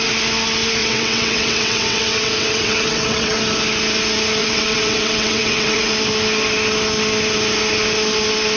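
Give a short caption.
Suzuki Katana motorcycle with a Super Combat aftermarket exhaust running at a steady, nearly unchanging engine speed, as when cruising, over a constant rush of wind noise.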